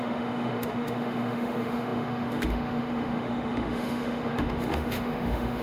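A screwdriver turning machine screws into the plastic headlight housing, with a few light clicks of tool and plastic, over a steady low hum.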